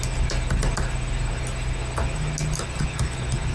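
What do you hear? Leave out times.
Scattered, irregular clicks of a computer keyboard being typed on, quietly, over a faint steady low hum.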